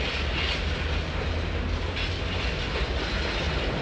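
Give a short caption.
A slow freight train of tank wagons rolling past, its wheels clicking rhythmically over rail joints.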